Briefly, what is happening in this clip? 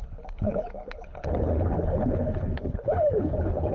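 Underwater recording of a diver's muffled, garbled voice through a regulator mouthpiece, gliding up and down in pitch, over regulator breathing and exhaust bubbling and a steady low hum.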